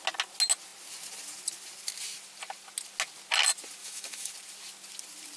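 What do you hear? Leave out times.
Gloved hands rustling and crinkling as they gather mayonnaise-coated hair into a bun, with a few sharp crinkles.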